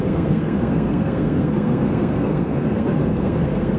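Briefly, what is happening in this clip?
Airbus A319 cabin noise heard from a window seat over the wing during the takeoff roll and climb-out: the engines at takeoff thrust and the rush of air, a loud, steady, low noise.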